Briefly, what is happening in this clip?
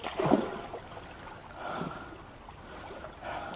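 Shallow creek water sloshing and trickling around a person's legs as she wades knee-deep, in soft irregular swells.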